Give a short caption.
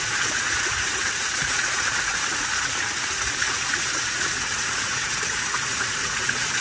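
Water pouring in a sheet over a stacked-stone garden waterfall and splashing steadily into the pond below.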